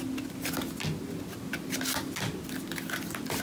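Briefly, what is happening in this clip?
Tarot cards being handled, drawn and laid down.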